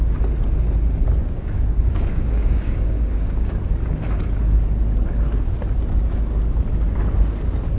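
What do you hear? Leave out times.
Steady wind rumbling on the microphone aboard a fishing boat at sea, over the wash of the water.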